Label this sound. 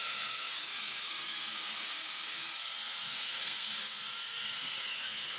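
power tools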